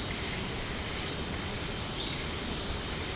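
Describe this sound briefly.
Forest ambience: a steady, high-pitched insect drone.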